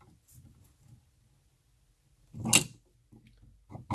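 Steel adjustable wrenches handled on a brass acetylene regulator fitting as the nut is snugged onto the tank: faint scraping and handling noises, with one short louder clack about three seconds in.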